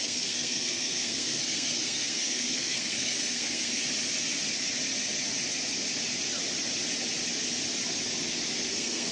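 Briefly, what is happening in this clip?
Steel wire drawing machine running: capstan drum turning and wire being pulled through the powder-lubricated die box. It makes a loud, steady running noise with a strong high hiss over a low hum.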